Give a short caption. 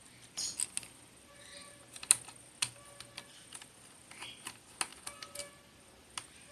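Small precision screwdriver working tiny screws inside a MacBook Pro: faint, irregular sharp clicks and ticks of metal on metal, a few of them louder.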